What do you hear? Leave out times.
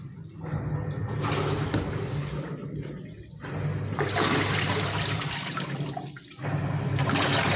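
Polytron Zeromatic top-loading washing machine in its wash cycle.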